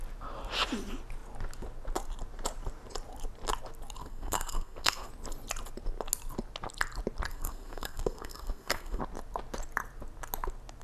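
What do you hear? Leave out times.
Close-miked eating of a blueberry cookie cheesecake: repeated bites and chewing, the cookie crust crunching in many small, irregular crackles.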